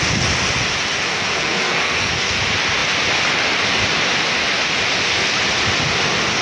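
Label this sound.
ocean waves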